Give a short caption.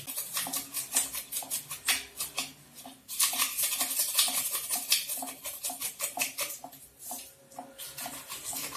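A knife scraping and cutting fish on a hard block.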